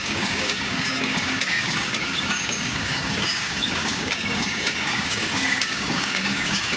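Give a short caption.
Pakistan Railways passenger coaches rolling past, their wheels clattering steadily over the rail joints and the diamond crossing.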